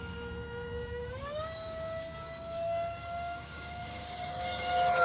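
Twin 70 mm electric ducted fans of a Freewing Su-35 RC jet whining. The pitch steps up about one and a half seconds in as the throttle is advanced. Then comes a fly-by: the whine and air rush swell to their loudest about five seconds in and drop sharply in pitch as the jet goes past.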